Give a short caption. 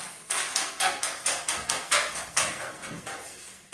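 A series of sharp knocks and clicks from household things being handled and moved.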